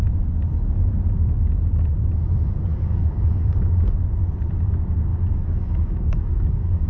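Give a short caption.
Steady low rumble of a car's engine and tyres on the road, heard from inside the cabin.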